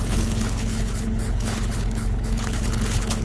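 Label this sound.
dry leaves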